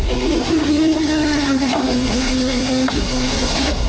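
Hydraulic packer of an Autocar/Heil Freedom half-pack garbage truck running a packing cycle: a steady whine over the truck's low engine rumble, dropping in pitch about two seconds in and then holding. A few faint cracks of debris are heard.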